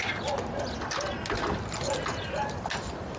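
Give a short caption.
Footsteps and rustling, with faint bird chirps in the background.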